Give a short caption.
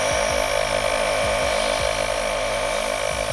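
Engine-bay air compressor running steadily while compressed air is blown over a camp-stove burner.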